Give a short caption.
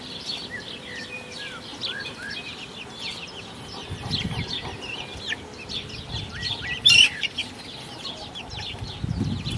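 Five-week-old bantam Wyandotte chicks peeping continuously: many short high chirps, some sliding in pitch.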